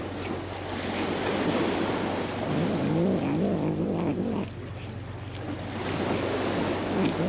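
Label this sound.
cat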